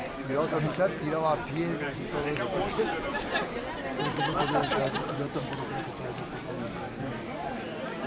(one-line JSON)
{"title": "Fabriksområdet, København, Denmark - Discussions", "date": "2017-03-17 19:02:00", "description": "People talking before cultural event\nDiscussions, avant événement culturel", "latitude": "55.67", "longitude": "12.60", "altitude": "2", "timezone": "GMT+1"}